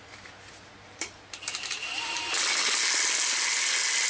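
Milwaukee Fuel cordless impact wrench starting about one and a half seconds in and then hammering steadily, driving a lug nut down a stud installer to pull a new wheel stud through the hub flange.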